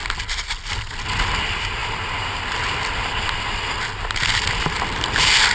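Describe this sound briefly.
Snowboard sliding and carving through powder snow, with wind buffeting the microphone of the pole-mounted camera.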